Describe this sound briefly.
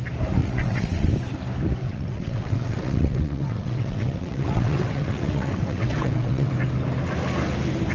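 A steady low hum, like a running motor, under small waves lapping on a sandy shore, with voices in the background.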